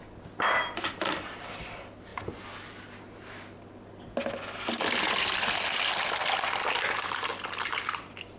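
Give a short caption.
A silicone spatula knocked a few times against a plastic tub.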